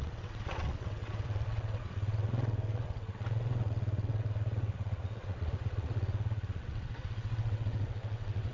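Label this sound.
motorcycle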